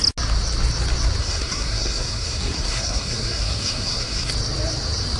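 Insects buzzing steadily in a high, even drone, with a low rumble underneath; the sound breaks off for an instant about half a second in.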